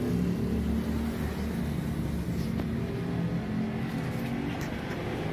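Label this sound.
engine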